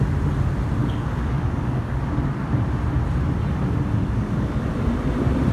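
Steady low background rumble with a faint hum.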